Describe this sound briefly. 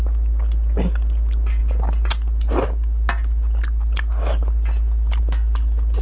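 Close-miked eating: chewing and biting with many short, sharp crunchy clicks, over a steady low hum.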